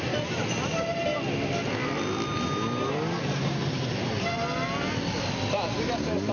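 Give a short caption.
2006 Honda CBR600RR inline-four sport bike revving up again and again, its pitch rising with each burst, as it launches and accelerates in short spurts between tight turns.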